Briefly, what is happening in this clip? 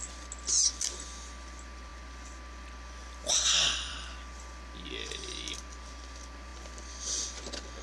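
Cardboard advent calendar box being handled while its numbered door is pressed and opened.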